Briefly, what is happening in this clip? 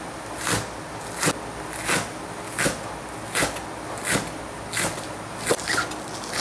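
Cleaver chopping green onions on a wooden cutting board.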